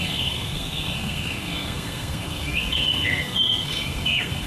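Small birds chirping, short high whistled notes, some sliding up or down, coming more often in the second half, over a low steady background rumble.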